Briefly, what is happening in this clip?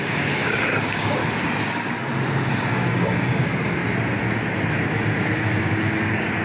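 Steady road traffic noise from passing cars, with a low engine hum.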